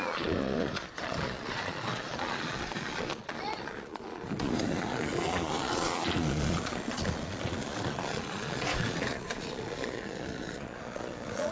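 Skateboard wheels rolling over concrete, the rolling noise swelling and fading as the boards pass, with several sharp clacks of the board against the ground.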